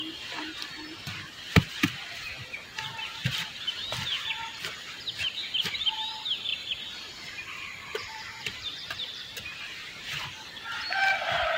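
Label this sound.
birds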